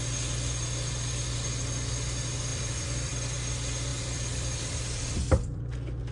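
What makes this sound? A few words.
faucet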